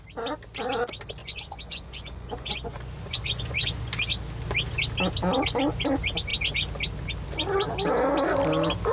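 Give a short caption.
Baby chicks peeping constantly in quick, high cheeps.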